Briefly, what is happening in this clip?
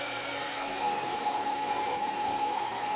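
Handheld hair dryer blowing steadily.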